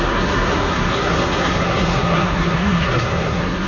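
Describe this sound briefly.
Kubota B2261 compact tractor's three-cylinder diesel engine running steadily as it drives, with scattered sharp clicks.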